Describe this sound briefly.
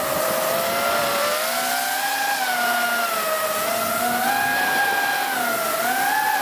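FPV quadcopter's motors and propellers whining, the pitch rising and falling with the throttle.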